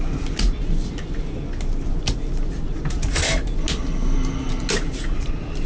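Trading cards being handled in gloved hands: scattered clicks and snaps of card stock as the cards are flicked through and set down, the sharpest snap about three and a half seconds in.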